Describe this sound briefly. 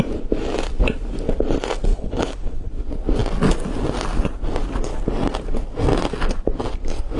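Mouthfuls of crushed ice dusted with matcha powder being bitten and chewed: a dense, irregular run of crisp crunching cracks.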